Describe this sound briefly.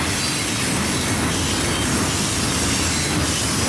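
Freight train of tank cars rolling steadily past, a continuous rumble of wheels on rail with faint high squealing tones above it.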